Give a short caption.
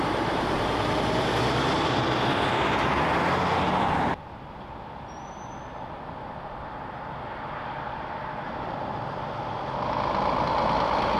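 Heavy trucks driving past on a city street, in three clips cut together. Each time the engine and tyre noise swells as a truck approaches and passes.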